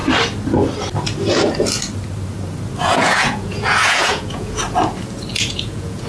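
Pencil scratching along the edge of a wooden batten onto a wooden board as a marking line is drawn, in a few short strokes, the longest about halfway through, with light knocks and rubbing as the batten is set in place.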